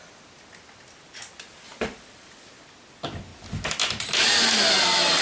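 A few light metallic clicks as an L bracket and screw are set against the wall. About four seconds in, a cordless drill starts driving the screw through the bracket into a drywall anchor, its motor running steadily with the pitch sagging slightly under load.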